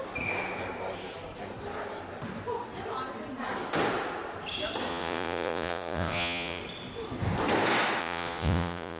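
Squash rally: the ball is struck by rackets and smacks off the court walls in a string of sharp hits in an echoing hall, most of them in the second half. There are short high squeaks, typical of shoes on the wooden floor.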